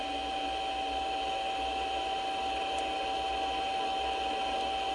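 Mini lathe running at a steady speed, a steady whine from its motor and drive, while a spring-loaded form tool takes a cut on 1018 steel rod.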